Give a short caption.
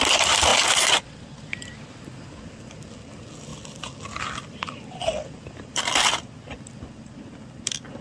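A person eating a macaron close to the microphone.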